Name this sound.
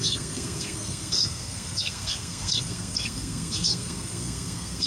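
animal calls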